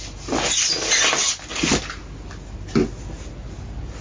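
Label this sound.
handbag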